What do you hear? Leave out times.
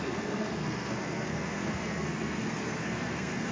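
Loud, steady din of a tin dredge's engine-room machinery running, an even low hum and rumble without let-up.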